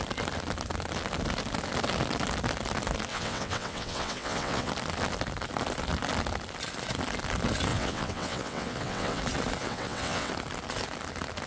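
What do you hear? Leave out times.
Steady rain falling on wet ground, an even hiss of drops.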